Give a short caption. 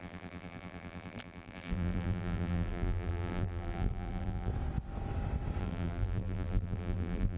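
Kawasaki Ninja 650R's parallel-twin engine running on the move.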